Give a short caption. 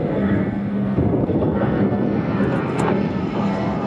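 Steady engine drone with a held low hum, mixed with wind and water noise.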